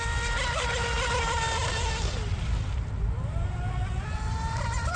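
Lipo-powered RC mono boat's electric motor whining at speed, with a hiss of spray. The whine holds a high pitch, drops away about two seconds in, then climbs again a second later.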